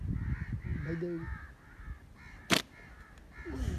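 Crows cawing repeatedly in the background, with a single sharp snap a little past the middle.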